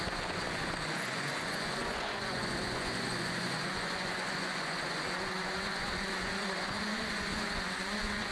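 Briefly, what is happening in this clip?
DJI F550 hexacopter's electric motors and propellers running in flight, picked up by the camera mounted on the frame: a loud, steady drone whose pitch wavers up and down as the throttle changes.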